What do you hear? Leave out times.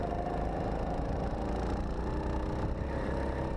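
Go-kart engine heard onboard at racing speed.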